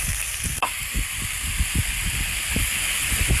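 Pieces of lamb sizzling on a hot steel griddle over charcoal: a steady frying hiss, with irregular low bumps underneath and a brief break about half a second in.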